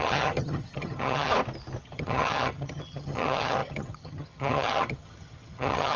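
Car engine, its oil replaced with a mix of honey, milk, WD-40 and power steering fluid, labouring with a harsh rasp that repeats about once a second over a low rumble, sounding pretty clogged up.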